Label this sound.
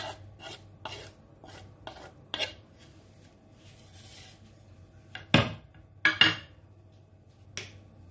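scraping utensil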